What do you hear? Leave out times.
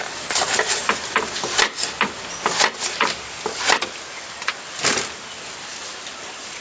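Kitchen knife cutting through a sponge gourd onto a wooden chopping board, one sharp knock per cut.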